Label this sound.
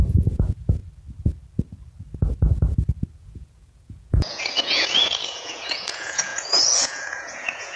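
bird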